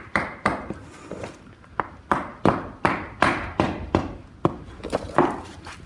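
A series of about fourteen sharp knocks in uneven runs as the output shaft of a Land Rover Series overdrive unit is spun round by hand, with the overdrive disengaged.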